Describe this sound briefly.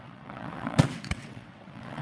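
Fireworks display: aerial shells bursting in quick succession.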